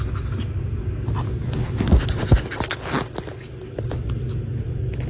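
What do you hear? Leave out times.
Shih Tzu puppy panting and rustling as it plays with a plush toy on a fabric dog bed, over a steady low hum. Three sharp knocks are the loudest sounds.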